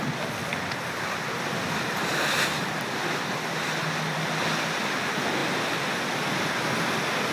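Rushing water and wind as a First 30 sailboat runs fast downwind under gennaker, its hull tearing through the waves at around 14 knots, with wind buffeting the microphone. The sound is a steady, even rush.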